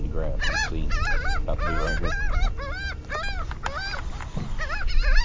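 A flock of birds calling over a school of feeding redfish: many short, arched, repeated calls overlapping one another. Birds working like this mark fish feeding on shrimp below.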